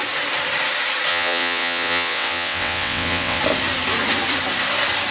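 Hot oil sizzling steadily around chicken pieces deep-frying in a kadai.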